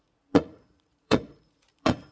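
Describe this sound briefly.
A long steel bar striking and chipping a concrete sidewalk, breaking up the concrete.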